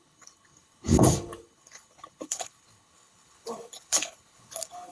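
Sparse eating-by-hand sounds: wet mouth smacks and small clicks while chewing, with one short, loud, low vocal sound about a second in.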